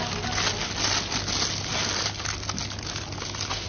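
Thin clear plastic bag crinkling and rustling as hands unwrap a chrome faucet fitting: a run of irregular crackles that thins out toward the end.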